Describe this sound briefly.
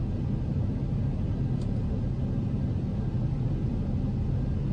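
Steady cockpit noise of an Airbus A320 descending on approach: a loud, even low rush of airflow and engine hum that does not change.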